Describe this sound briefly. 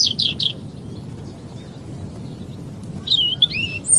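European robin singing.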